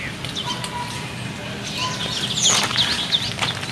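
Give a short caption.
Small birds chirping in the roadside trees, with a person's footsteps on a dirt road.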